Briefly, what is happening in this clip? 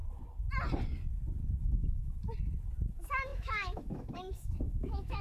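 Wind rumbling on the microphone, with children's high voices calling out now and then and a few hollow knocks on the wooden trailer bed.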